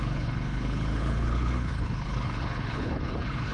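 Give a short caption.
Royal Enfield Bullet 350's single-cylinder four-stroke engine running steadily under way, its low, even beat close to the microphone.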